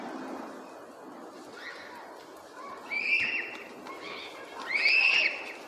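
Two shrill, high-pitched cries, each held for about half a second, one about three seconds in and a louder one about five seconds in, over a steady background hum.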